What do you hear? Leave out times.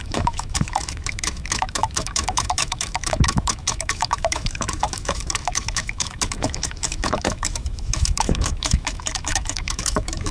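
Wire balloon whisk beating raw eggs in a bowl: a fast, continuous clicking of the wires against the bowl's side, with occasional louder knocks.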